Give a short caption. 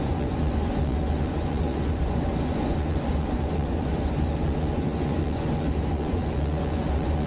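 Steady rush of air past a glider's canopy and fuselage as it descends on approach to land, with a steady low drone beneath it.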